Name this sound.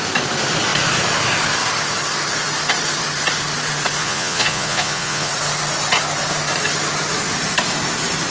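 pickaxe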